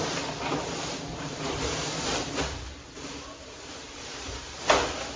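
Household handling noises: rustling as something like a bag or cloth bundle is moved, with a sharp knock at the start and a louder knock about four and a half seconds in.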